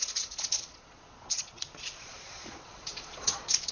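A handful of six-sided dice clicking together as they are gathered and shaken in a hand, in three short bursts of rattling: near the start, about one and a half seconds in, and near the end.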